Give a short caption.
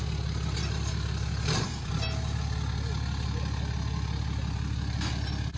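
Ram pickup truck's engine running at a steady low idle as the truck rolls slowly off a trailer.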